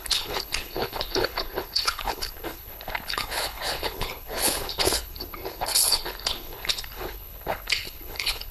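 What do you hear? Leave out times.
Close-miked eating: a person biting and chewing crunchy raw green chili peppers with rice, with many irregular crunches.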